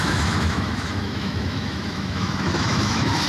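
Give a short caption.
Double-stack intermodal freight cars rolling past: steel wheels clacking over the rail and rumbling.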